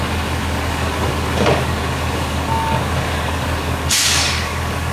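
Garbage truck engine running steadily, with a loud burst of air-brake hiss about four seconds in that fades within half a second.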